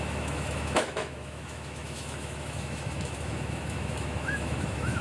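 Steady low hum of a ship's engine running, with a single sharp knock about half a second in and a few short squeaks near the end.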